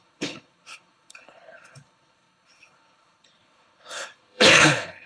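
A person coughs once, loudly and suddenly, near the end, just after a softer short sound.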